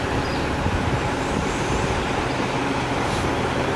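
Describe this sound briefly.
Steady drone of idling diesel trucks parked in a truck lot.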